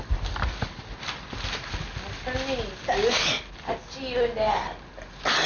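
Tissue paper crinkling as a Christmas gift is unwrapped, in two short loud bursts, about halfway through and again near the end, with quieter rustling between. A faint voice murmurs in between.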